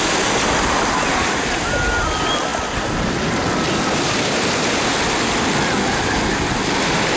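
Small sea waves washing up and draining back over a pebble beach: a steady surf hiss.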